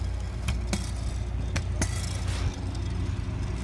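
Kick scooter rolling on a concrete driveway: a low steady rumble from the small wheels, with a few sharp clicks and rattles from the scooter.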